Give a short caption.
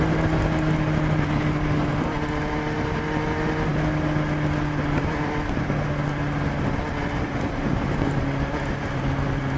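Kawasaki Z1000's inline-four engine through a Hurricane Evolution aftermarket exhaust, revving up hard.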